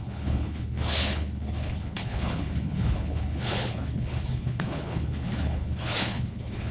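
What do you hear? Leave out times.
A person breathing hard during bodyweight exercise.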